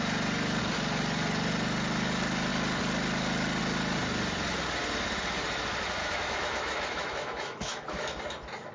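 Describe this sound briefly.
Kohler CV15S single-cylinder engine on a riding mower, running on a freshly fitted replacement carburetor. It runs steadily.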